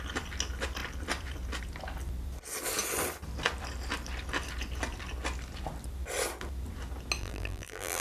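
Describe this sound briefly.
Close-miked wet chewing and slurping of cold wheat noodles in broth (Busan milmyeon): a continuous run of small wet mouth clicks.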